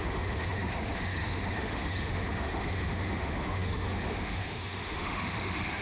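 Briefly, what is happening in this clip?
Passenger train coaches rushing past close by at speed, a loud, steady rumble and rattle of wheels on rails.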